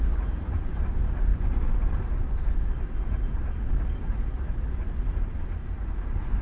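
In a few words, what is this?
car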